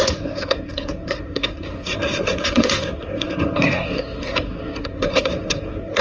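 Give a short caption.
Hard plastic clicking and scraping as snap-on plastic end caps are pressed onto a chest refrigerator's carry-handle pivots.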